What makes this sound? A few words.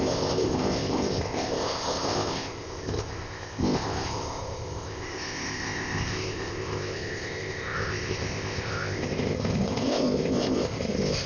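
motorcycle engine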